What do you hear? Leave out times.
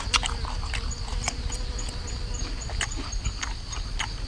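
Person eating crunchy sour fruit: irregular crisp bites and chewing clicks.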